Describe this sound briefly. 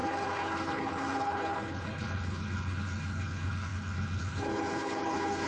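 Union Pacific diesel freight locomotive blowing its horn for a grade crossing in three long chord blasts, the last one held longest, over a steady low engine rumble.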